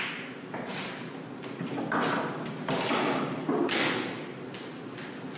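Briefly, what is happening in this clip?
Snooker balls knocking on a full-size table.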